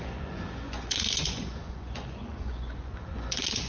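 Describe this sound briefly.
Ratchet wrench on an extension clicking in three short bursts, with a few single sharp clicks and knocks between them. The wrench is snugging new spark plugs into the cylinder head, crushing their sealing washers.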